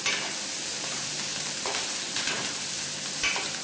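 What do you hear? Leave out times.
Chopped onions and green chillies sizzling in hot oil in a metal kadai while a steel ladle stirs them. The ladle scrapes or knocks against the pan a few times.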